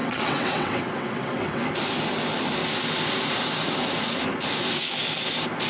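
Gaahleri GHAD-39 airbrush spraying: a fainter hiss at first, then a strong, steady hiss of air and paint from about one and a half seconds in, cut off briefly twice near the end.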